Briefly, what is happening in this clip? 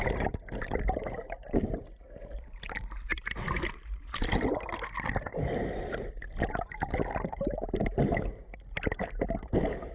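Muffled underwater gurgling and bubbling from water and air bubbles churning around a submerged camera, uneven and loud, with dips and surges as a swimmer plunges in.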